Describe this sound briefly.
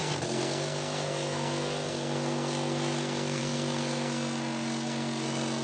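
Mud-racing Jeep engine at full throttle, revving up and down.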